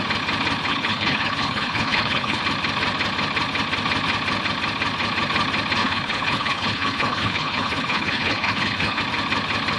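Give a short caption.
1986 Star 200 truck's six-cylinder diesel engine idling steadily, still warming up after a −10 °C cold start.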